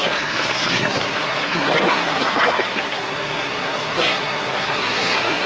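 Water splashing and sloshing around a cave diver moving at the surface, with irregular splashes about two seconds in and again shortly after.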